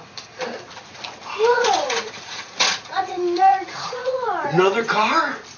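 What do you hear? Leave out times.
A young child's voice: wordless babbling and exclamations in several short bursts, with a couple of sharp clicks or knocks.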